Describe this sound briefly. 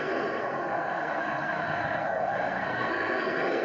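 RC model bulldozer's drive motors and gearboxes whining steadily as it crawls over a stone-dust pile.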